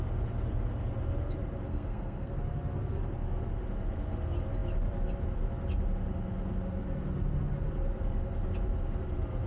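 Motor grader's diesel engine running steadily as it makes a light grooming pass over a recycled-concrete gravel base. A deeper engine tone comes in from about five and a half to eight seconds in, and there are irregular light clicks.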